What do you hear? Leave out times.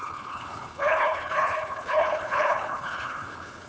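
A pack of deer-hunting hounds baying, several dogs calling at once in drawn-out bays.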